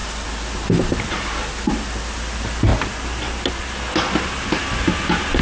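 About a dozen small, irregular clicks and taps, unevenly spaced and coming closer together in the second half, over a faint steady hum.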